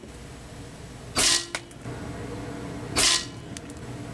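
Crosman Challenger .177 PCP competition air rifle firing two shots just under two seconds apart. Each shot is a sharp crack with a brief ring after it.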